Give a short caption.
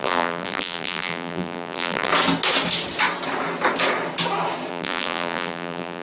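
A cat's claws scrabbling and paws knocking on the hard surface of a bathtub.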